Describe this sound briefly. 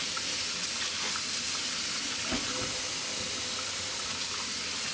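Kitchen tap running into a stainless steel sink, pouring over potatoes in a metal mesh colander as they are rinsed with hot water.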